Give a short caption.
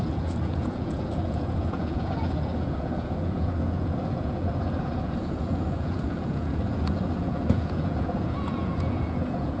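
Steady low outdoor rumble that holds even throughout.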